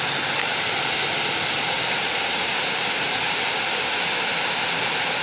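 Steady, even hiss with no change in level, and a single faint tick just under half a second in.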